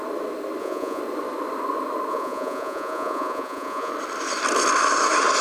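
Soundtrack roar of a nuclear explosion: a steady, thin noisy rumble with no deep bass that swells louder and hissier about four seconds in.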